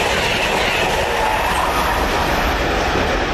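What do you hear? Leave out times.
Amtrak passenger train's stainless-steel coaches passing at speed: a rushing rumble of wheels on rail with a hiss that fades off as the last car goes by.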